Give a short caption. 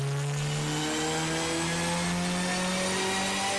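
2022 Subaru WRX's turbocharged 2.4-litre flat-four, running a BNR G30-770 turbo on a stock motor, making a wide-open-throttle dyno pull.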